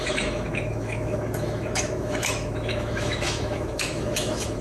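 Eating utensils clicking and scraping against a plate while a piece of meatloaf is taken, a few irregular sharp clicks, the loudest about halfway through, over a steady low hum.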